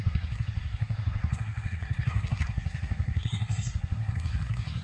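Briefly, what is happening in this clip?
A steady low engine-like drone.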